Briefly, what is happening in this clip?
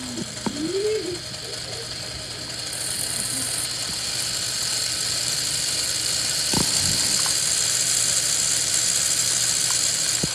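LEGO Power Functions electric motor driving a gear train and spinning a shaft, giving a steady mechanical whir with a few faint clicks.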